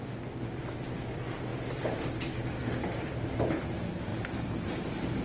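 A steady low machine hum, with a few faint short knocks over it.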